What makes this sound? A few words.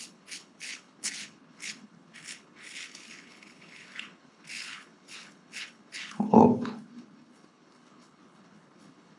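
safety razor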